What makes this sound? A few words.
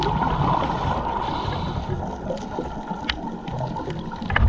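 underwater bubbles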